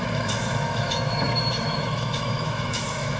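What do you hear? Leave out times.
A steady low droning hum with several faint, even tones above it and a few faint clicks.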